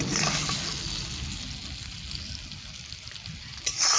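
Tomato-jaggery chutney sizzling in a hot iron kadai, fading as it is scraped out of the pan. There is a short scrape about half a second in and a louder one near the end.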